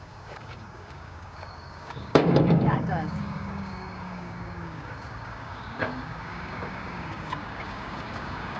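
A dump trailer's metal rear barn door is swung shut and closes with a loud bang about two and a half seconds in that rings briefly. A lighter metal knock follows a few seconds later.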